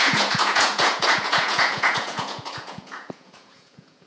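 A small group applauding, the clapping thinning out and dying away after about three and a half seconds.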